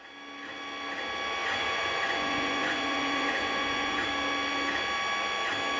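Desktop 3D printer running, faint: its stepper motors give a steady whine with a lower tone that starts and stops every second or so as the print head moves, and light regular clicks. It fades in over the first couple of seconds.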